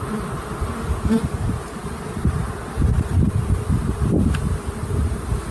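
Russian honey bees buzzing around an open nuc hive, the buzz rising and falling in loudness, with its loudest swells a little past the middle.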